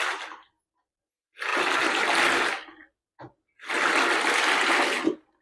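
Water sloshing as a spin mop head is worked around in the dirty water of the bucket's wash compartment, three times, each lasting about a second.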